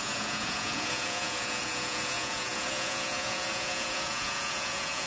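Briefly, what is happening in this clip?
Large sawmill band saw running steadily with a high whine, its blade working through a mahogany log.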